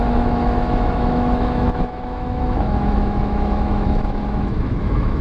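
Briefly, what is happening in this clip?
Sports car engine heard from inside the cabin, accelerating hard at motorway speed.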